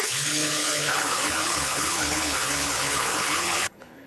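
Air-powered die grinder with a wire wheel scrubbing spatter paint off a car's sheet-metal trunk floor: it spins up with a rising whine, its pitch wavering as it is pressed into the metal, and cuts off suddenly near the end.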